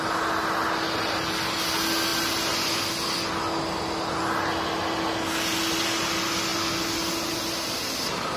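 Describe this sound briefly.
Vacuum cleaner running steadily with a constant hum.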